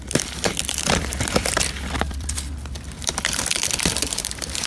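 Dry teak leaf litter crackling and rustling in irregular sharp snaps as it is disturbed close to the microphone.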